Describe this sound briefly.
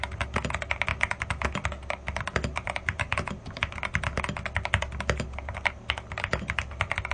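Continuous fast typing on a foam-modded Rakk Pirah mechanical keyboard with lubed Akko Jelly Black linear switches and XDA keycaps, giving a deep, thocky keystroke sound.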